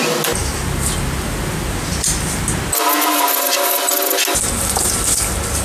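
A handful of sharp metallic clicks and taps, a second or two apart, from handling the drill's small cast-metal switch box and its switch mechanism.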